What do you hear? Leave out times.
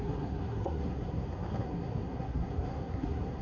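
A steady mechanical hum like a fan or blower running.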